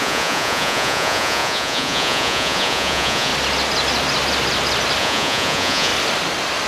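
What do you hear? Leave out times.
Steady rushing of a shallow river running over rocks and small rapids, an even hiss without breaks.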